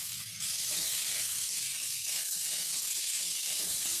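Diced potatoes, green beans and tomato sizzling in hot mustard oil in an aluminium kadai as they are stirred with a metal spatula. The sizzle grows louder about half a second in and then holds steady.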